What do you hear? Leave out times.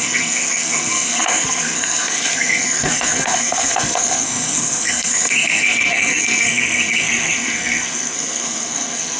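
Small objects being handled on a desk.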